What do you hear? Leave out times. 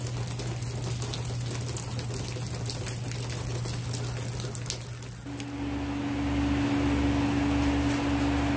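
Light rain pattering, with scattered drop ticks.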